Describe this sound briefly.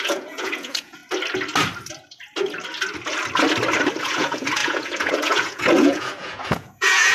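Milk squirting from a cow's teats into a steel bucket during hand milking: a rapid, rhythmic hissing splash, one squirt per squeeze.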